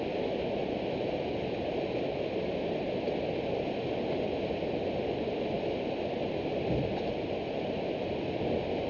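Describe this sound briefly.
Whitewater rapids rushing steadily, the water noise even and unbroken, with a faint knock now and then.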